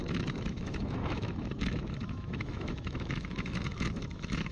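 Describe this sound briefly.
Wind buffeting the microphone of a handlebar-mounted camera while riding over a gravel path, with a steady low rumble and frequent small rattles and jolts from the ride.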